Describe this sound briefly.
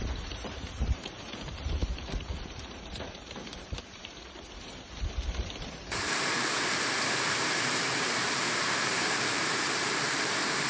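Heavy rain.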